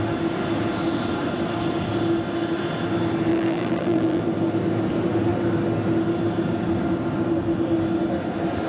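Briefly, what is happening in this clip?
Boeing 787-8 Dreamliner's GE turbofan engines running at taxi idle: a steady jet whine made of several held tones.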